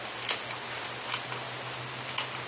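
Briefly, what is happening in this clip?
Scissors snipping through a fibrous evaporative cooler pad.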